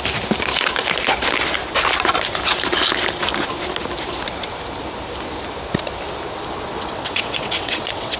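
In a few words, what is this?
rustling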